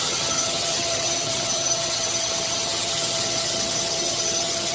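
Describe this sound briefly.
Fogging machine spraying deodorising mist: a steady, loud blowing motor noise with a strong hiss and a faint whine.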